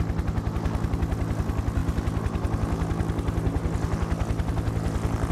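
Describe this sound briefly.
Helicopter noise heard from aboard the aircraft: the rapid, even chop of the rotor blades over a steady engine drone.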